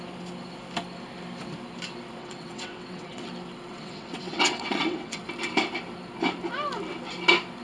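Metal tongs clanking against a hot crucible and furnace as the crucible of molten metal is gripped and lifted out. The clanks come in a quick run over the second half, the loudest near the end, over a steady low hum.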